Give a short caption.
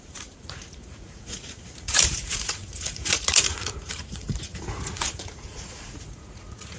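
Small crackles and clicks of burning and handled twigs, with three sharp snaps.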